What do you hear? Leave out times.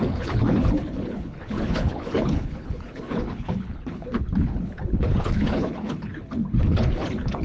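Wind noise on the microphone, coming in uneven gusts, with water lapping against a small boat's hull at sea.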